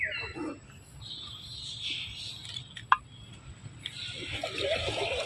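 Macaque mother and infant: a short squeaky call falling in pitch about half a second in, then soft rustling and scuffling with a single sharp click about three seconds in.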